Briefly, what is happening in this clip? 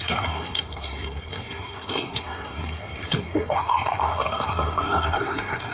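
Eating sounds from a bowl of meatball soup: a spoon clicking against the ceramic bowl and wet mouth sounds, with short knocks throughout.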